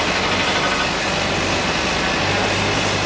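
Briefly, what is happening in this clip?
Liebherr R962 hydraulic crawler excavator's diesel engine running under load while it digs and swings. The engine drone is loud and steady, with its low note swelling and easing at times.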